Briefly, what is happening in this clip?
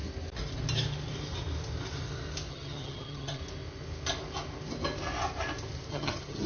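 Egg omelet with bread slices sizzling in oil in a flat tawa, while a flat steel spatula scrapes and clicks against the pan in short irregular strokes as it is worked under the omelet to loosen it for turning.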